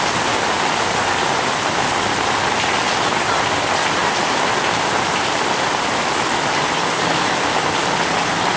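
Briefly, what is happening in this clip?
Heavy tropical rain pouring steadily onto a flooded street.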